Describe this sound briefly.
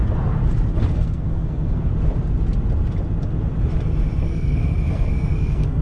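Tow truck driving on the road, heard from inside the cab: steady engine and road rumble.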